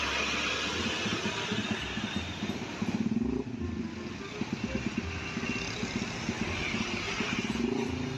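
A large Isuzu fuel tanker truck's diesel engine running as the truck moves slowly through traffic, mixed with the engines of nearby motorcycles.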